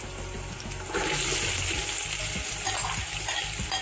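Sliced onions dropped into hot oil begin sizzling about a second in, a steady frying hiss that carries on. A few sharp clicks against the pan come near the end.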